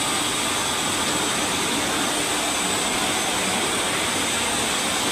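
Steady, even rushing noise of machinery running while a CNC uPVC profile bending machine slowly bends a profile, with no knocks or changes in pitch.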